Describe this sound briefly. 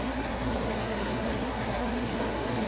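Steady hiss of light rain and wet-road traffic with a constant low mechanical hum underneath.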